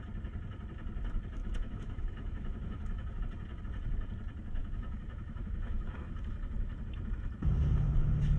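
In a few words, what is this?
boat engine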